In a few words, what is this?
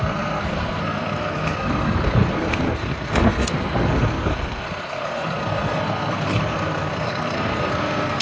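lathe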